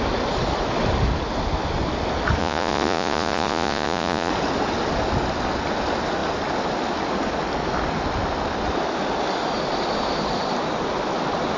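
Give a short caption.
Steady rush of shallow river rapids.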